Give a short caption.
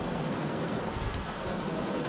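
Heavy rain pouring steadily onto trees and foliage, a dense, even hiss.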